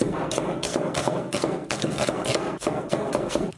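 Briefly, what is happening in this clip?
A cleaver cutting red bell pepper on a wooden cutting board.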